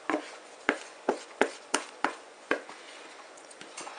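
A wooden spoon knocking against a plastic mixing bowl as cake batter is scraped out into a pan. About three sharp taps a second, fading out near the end.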